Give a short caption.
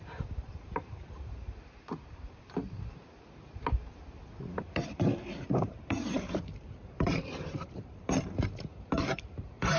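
Chef's knife chopping tomatoes on a wooden cutting board.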